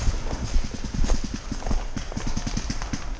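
Footsteps of a paintball player moving quickly through dry leaf litter: a rapid, irregular run of low thuds and crunches, fastest in the second half.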